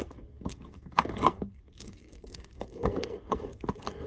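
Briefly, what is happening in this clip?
Packaging crinkling and tearing as a vacuum cleaner's hose is unwrapped, with scattered clicks and knocks of handling.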